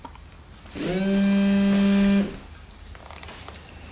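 A mobile phone vibrating on a wooden table: one steady buzz about a second and a half long, starting about a second in.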